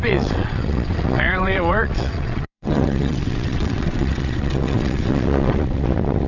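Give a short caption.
Strong wind buffeting the microphone in an open boat on choppy water, a dense low rumble throughout, with muffled voices in places.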